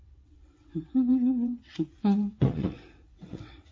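A voice hums a short wavering phrase for about a second, then makes a few brief vocal sounds ending in a short laugh.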